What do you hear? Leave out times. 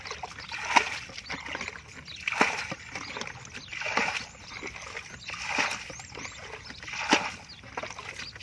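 Muddy water being bailed out of a shallow pool with a plastic bucket.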